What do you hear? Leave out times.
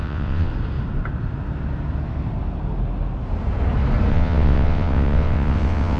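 Diesel engine of a loaded logging truck pulling by on the road with tyre noise, amid passing traffic.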